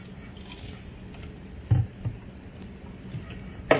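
Plastic water bottles handled at a stainless-steel sink: a dull thud about two seconds in, a lighter tap just after, and a sharper knock near the end.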